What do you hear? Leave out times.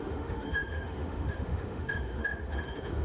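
Melbourne E-class low-floor electric trams running along the track toward and past, with a steady low motor hum and wheel-on-rail noise.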